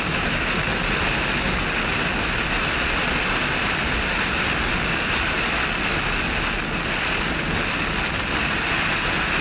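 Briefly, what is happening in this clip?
Steady noise heard inside a car driving at highway speed through heavy storm rain: rain on the body and windshield, wind, and tyres on the soaked road blend into one constant noise.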